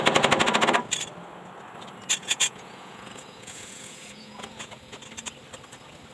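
Handheld electric drill running with a fast, even rattle, which stops about a second in. Three short bursts from the drill follow about a second later, then faint clicks of tool handling.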